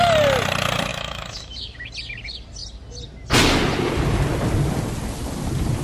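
A small motor's hum fades out and a few faint chirps follow. Then a sudden thunderclap about three seconds in, followed by rumbling thunder and heavy rain.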